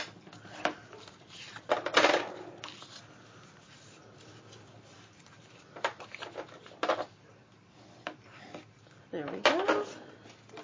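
Stiff black cardstock being handled, slid and folded against an album page: a handful of short rustles and scrapes of heavy paper, the loudest about half a second and two seconds in, with more near the end.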